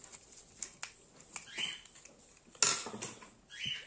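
Small clicks and scrapes of a screwdriver working a terminal screw on a plastic light switch, with a sharper click about three seconds in and a couple of soft rustles.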